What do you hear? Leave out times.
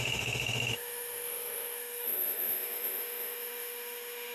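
Mini-lathe running while its cutting tool turns a grade 5 titanium rod at a 0.5 mm depth of cut.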